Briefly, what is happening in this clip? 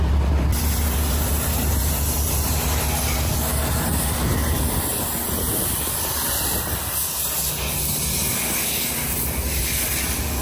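Pressure washer running: a steady engine drone under the hiss of high-pressure water spraying from the gun into a sewer pipe opening.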